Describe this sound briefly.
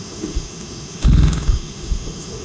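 Steady, pulsing high-pitched chorus of insects such as crickets.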